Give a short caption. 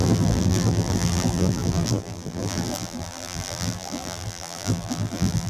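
Wind buffeting the microphone over splashing, sloshing water as a person thrashes about on an inflatable air mattress in the sea.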